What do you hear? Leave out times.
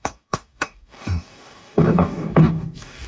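Four quick light taps of a mallet on the rod of a Lee hand-loading tool, tapping a .308 case out of the die. After them come louder knocks as the mallet and tool are handled and set down on the wooden bench, with a brief murmured voice.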